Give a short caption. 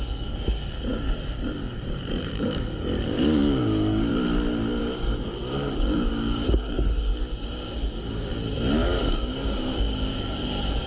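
Honda CRF450 motocross bike's single-cylinder four-stroke engine, its revs rising and falling over and over as the throttle is opened and shut.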